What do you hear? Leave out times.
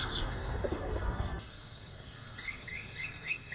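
Nature ambience of birds and insects: a steady high insect drone with repeated bird trills and scattered bird calls.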